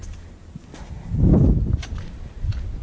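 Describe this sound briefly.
Footsteps on flagstone paving.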